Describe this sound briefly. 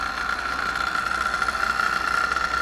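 Small two-stroke moped engine revving up.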